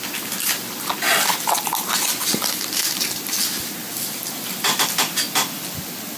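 Rabbit chewing lettuce: faint, quick crunches in two clusters, the loudest about one and a half seconds in.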